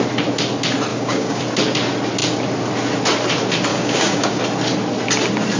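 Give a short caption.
Chalk writing on a chalkboard: irregular short taps and scrapes over a steady low hum.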